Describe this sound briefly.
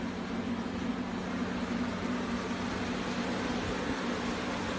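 CLAAS Lexion 770 combine harvester running steadily while cutting wheat.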